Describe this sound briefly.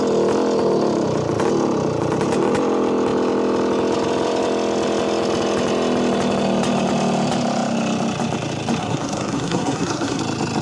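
Montesa VR360 motorcycle's 414cc big-bore single-cylinder two-stroke engine being revved up and down repeatedly.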